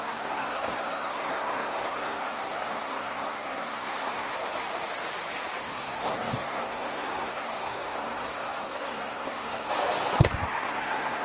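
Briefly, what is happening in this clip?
Chudo-Krasotka waterfall pouring steadily, its water splashing as one even rush.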